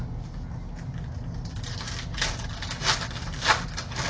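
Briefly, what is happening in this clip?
Trading cards handled and flipped through by hand.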